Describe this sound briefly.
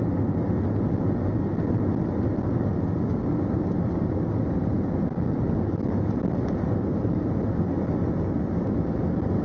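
Airbus A321-200's jet engines spooling up for takeoff, heard from inside the cabin.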